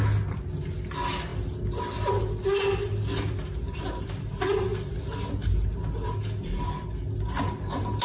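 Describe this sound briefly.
Irregular metallic clicks, scrapes and knocks of a wrench and pliers working the chrome couplings of a Sloan toilet flush valve as it is loosened and unscrewed.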